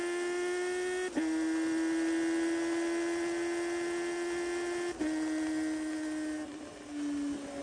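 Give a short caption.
Kawasaki Ninja ZX-25R's inline-four engine at high revs through an aftermarket Yoshimura muffler, a high, buzzy note while riding.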